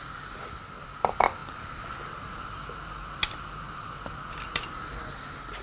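A few light clicks and knocks of a bowl and kitchen utensils being handled and set down on a counter: two close together, one on its own, then two more. Under them runs a steady faint hiss.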